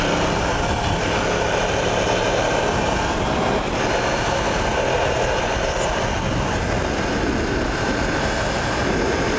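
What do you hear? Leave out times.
Yamaha YZF-R1M's crossplane inline-four engine running under way, mixed with steady wind and road noise.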